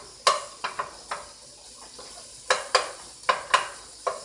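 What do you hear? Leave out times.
Chopped mushrooms sizzling in olive oil in a pot while a wooden spoon stirs them.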